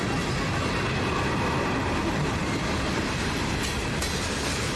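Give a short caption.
Freight cars of a mixed freight train rolling past at close range: a steady loud rumble of steel wheels on rail with the rattle of noisy gondolas. A few sharp clanks ring out.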